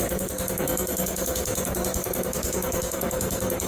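Tattoo-removal laser handpiece firing on skin, a sharp snap about ten times a second in a steady rhythm, over a steady hum from the laser unit.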